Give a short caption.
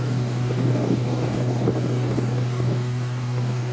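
Steady low hum of an electric appliance motor running in the room.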